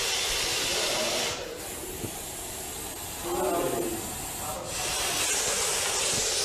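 Russell's viper hissing in long breaths: a long hiss, a weaker stretch from about one and a half seconds in, then another strong hiss from about four and a half seconds in. This is the agitated snake's defensive hiss.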